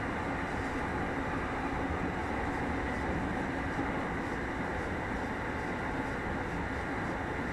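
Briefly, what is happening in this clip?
Running noise of a Meitetsu 1000 series motor car, Mo 1066, heard from inside the car as it travels at a steady speed: wheels on the rails and the traction motors running without a clear rise or fall in pitch.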